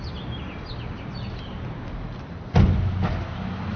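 Small birds chirping over a steady low hum of outdoor city background noise. About three-quarters of the way through comes a sudden loud thump, followed by a lighter knock. After that the background noise is louder.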